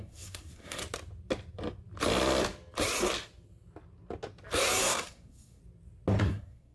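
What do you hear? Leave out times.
Cordless drill-driver spinning in several short bursts as it backs out the battery-cover screws on the underside of a robot vacuum. Small clicks and knocks of the plastic housing being handled come between the bursts.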